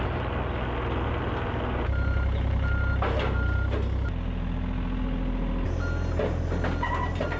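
John Deere 35G mini excavator's diesel engine running under load as it tracks up the trailer ramps, its note shifting several times, with its travel alarm beeping in two runs of a few short beeps. Near the end there is a burst of louder clattering noise.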